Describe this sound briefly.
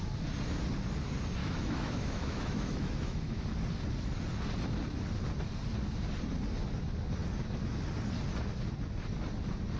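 Loud, steady wind buffeting the microphone, with a deep rumble underneath.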